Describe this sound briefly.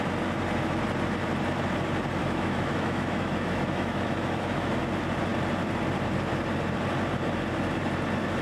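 Heavy truck's diesel engine idling steadily, a constant low drone.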